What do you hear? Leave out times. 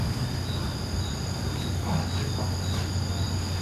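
Crickets chirping at night: several steady high-pitched trills, one of them pulsing in short regular chirps, over a low steady hum.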